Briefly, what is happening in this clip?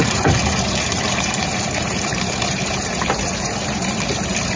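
A GE Imagination 10 kg top-load washing machine filling for the rinse: a steady stream of water pours into the tub, flushing in the fabric softener.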